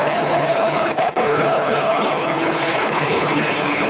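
Skateboard wheels rolling across an indoor bowl, a steady rumble as the skater carves the transition.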